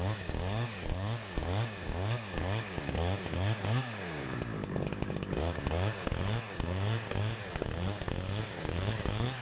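Two-stroke chainsaw running under cut along a spruce log, its engine pitch rising and falling over and over, about one and a half times a second, as the bar works a shallow scoring cut along the marked line.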